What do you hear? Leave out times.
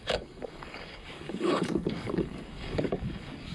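Knocks and scuffs on a kayak as a freshly caught small bream is brought aboard and handled.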